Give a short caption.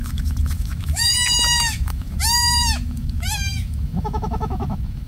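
Newborn kid goat bleating.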